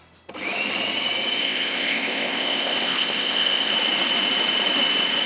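Electric food processor switched on about half a second in, its blade grinding a chicken mince and spice mixture into a paste. The motor runs steadily with a high whine.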